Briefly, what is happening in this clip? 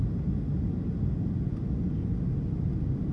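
Cabin noise of a Boeing 737 on approach, heard from inside the cabin over the wing.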